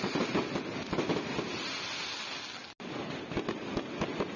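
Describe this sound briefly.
Aerial fireworks bursting overhead in a dense, unbroken barrage of rapid crackles and bangs.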